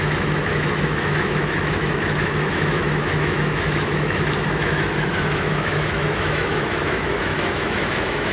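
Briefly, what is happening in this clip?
Waste-oil re-refining plant machinery running steadily.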